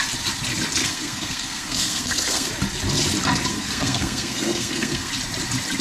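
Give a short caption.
A knife scraping scales off a whitefish in a stainless steel sink, in short irregular strokes.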